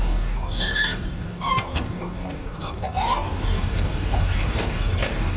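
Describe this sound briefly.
Road traffic noise.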